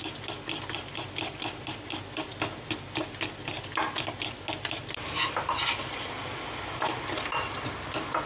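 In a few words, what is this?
spoon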